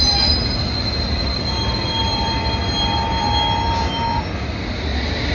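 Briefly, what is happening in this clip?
London Underground S7 Stock train running through the station.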